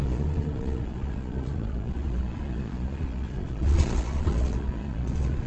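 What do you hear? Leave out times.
Scania K230UB Omnilink bus heard from inside the saloon.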